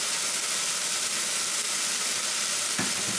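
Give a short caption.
Diced pork heart and vegetables sizzling steadily in a frying pan, with a few knocks of the spatula against the pan as they are stirred.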